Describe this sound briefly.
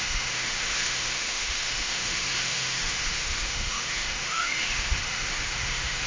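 Camera cart running along the course, giving a steady low hum with irregular low rumbles.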